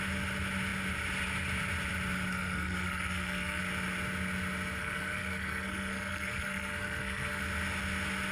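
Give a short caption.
Ski-Doo touring snowmobile's engine running at a steady cruising speed, with track and wind noise.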